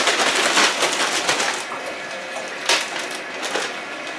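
Plastic zip-top bag holding flour and a piece of squirrel meat being shaken to coat the meat: a fast, crinkling plastic rustle for about two seconds, then softer handling with one sharp click about three seconds in.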